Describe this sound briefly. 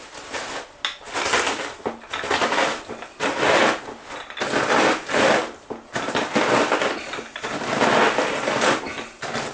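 Wooden rolling pin pressed and rolled over a cotton pillowcase full of hard, dried stale bread, crushing it into crumbs.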